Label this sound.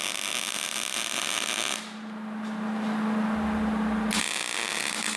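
welder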